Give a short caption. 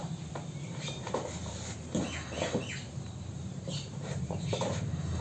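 Kittens pawing and scrabbling at a laced shoe on a concrete floor: scattered light clicks and scratches of claws and paws, over a steady low hum.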